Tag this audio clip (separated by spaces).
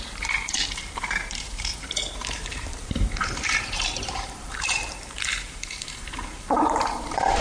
evil dripping echo creepy dark demon scary